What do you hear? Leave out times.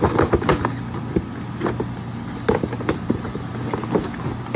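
Cardboard firework boxes and shells being handled and opened: scattered taps, knocks and scrapes of cardboard, over a faint steady low hum.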